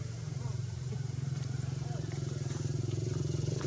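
A motorcycle engine running steadily close by, slowly getting louder.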